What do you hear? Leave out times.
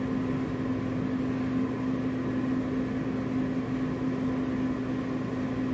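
Steady mechanical hum: a constant low drone over a faint even hiss, with no change in level.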